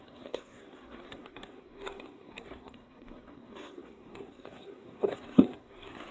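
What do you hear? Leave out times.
Plastic shrink wrap crinkling and tearing in irregular bursts as it is peeled off a paperback book, with a couple of sharp knocks.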